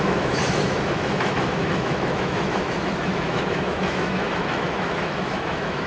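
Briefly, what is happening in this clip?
CSX double-stack intermodal freight cars rolling past: steady wheel-on-rail rumble with clickety-clack over the rail joints.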